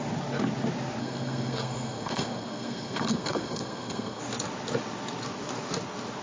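A cat pawing at a glass door, making faint, scattered clicks and taps, most of them in the first half.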